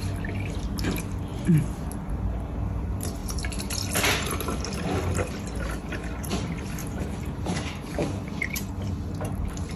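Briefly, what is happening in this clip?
Water poured in a thin stream from a glass jug into small copper cezves, trickling and dripping faintly.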